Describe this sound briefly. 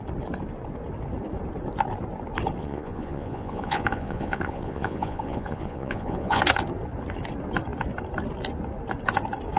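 Steady rumble of tyres rolling over an asphalt lane with the ride's own rattles.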